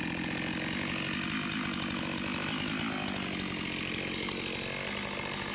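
Chainsaw running steadily at high speed, cutting a piece of wood.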